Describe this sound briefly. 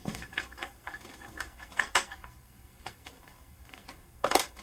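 Metal parts and hand tools clinking and knocking while being handled.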